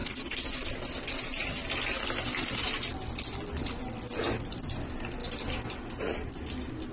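Batter-coated green chillies deep-frying in hot oil in an aluminium kadai: a steady sizzle with many small crackling pops, louder at first and easing off over the next few seconds.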